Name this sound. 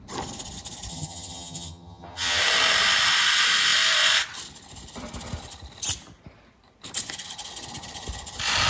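servo motor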